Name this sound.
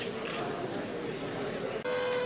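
horn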